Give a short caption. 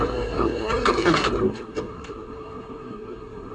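Tram running on its rails, heard from inside the driver's cab: a loud, steady rumble and rattle.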